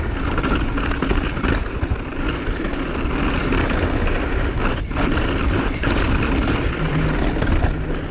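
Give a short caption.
Mountain bike ridden down a dirt trail: steady wind rush over the mic, with tyres and frame rattling over the ground and a few sharp knocks.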